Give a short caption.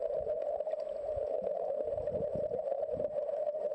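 Muffled underwater noise picked up by a camera held below the surface: a steady droning rush of water with gurgles and low whooshes as the water moves.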